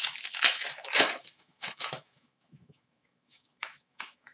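Hockey trading cards handled by hand: about two seconds of dense rustling and sliding as the cards are flipped through, then a few light, separate flicks and taps.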